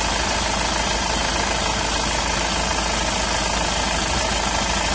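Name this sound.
diesel engine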